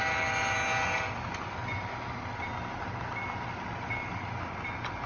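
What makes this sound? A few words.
train horn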